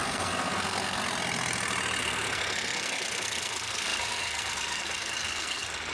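Swaraj tractor's diesel engine running steadily under load while it hauls a heavily loaded trailer through soft field soil.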